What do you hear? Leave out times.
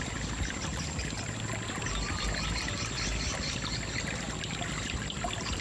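Water trickling and running steadily into a shallow mud-walled pool, with soft wet pats and squelches as hands smooth the wet mud wall of a fish trap.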